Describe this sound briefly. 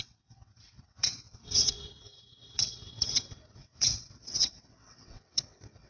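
A steel screwdriver shaft being worked along a loudspeaker's ring magnet to magnetize it, giving sharp metallic clicks, about nine of them, as the steel knocks against the magnet.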